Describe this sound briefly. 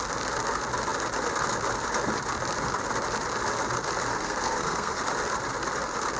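Steady, even road and engine noise inside a vehicle cab.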